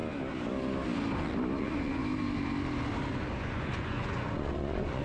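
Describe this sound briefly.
2023 Yamaha YZ450F's 450 cc single-cylinder four-stroke engine being ridden on board, its note rising and falling over and over as the throttle is opened and shut, with no break in the engine sound.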